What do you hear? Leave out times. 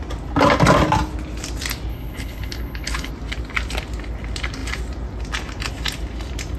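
Foil wrapper of a block of cream cheese crinkling and tearing as it is handled and picked at, in scattered small rustles and clicks.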